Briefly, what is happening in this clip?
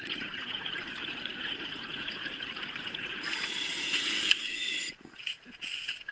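Scuba diver's regulator breathing underwater.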